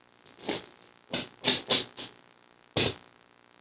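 Tarot cards being shuffled and handled: about six short, soft rustles and snaps.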